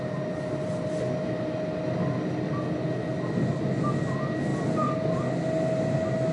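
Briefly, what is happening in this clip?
Kintetsu 1026 series electric train with Hitachi GTO-VVVF traction running at speed, heard from inside the car.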